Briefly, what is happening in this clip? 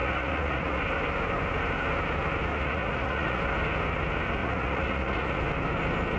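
Volvo B7RLE bus's six-cylinder diesel engine running with its engine cooling fan going, heard inside the rear of the saloon. It is a loud, steady rushing whir over a low engine rumble, with a constant whine held above it.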